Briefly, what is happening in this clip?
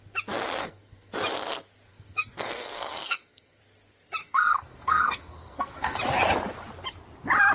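Recorded common moorhen calls.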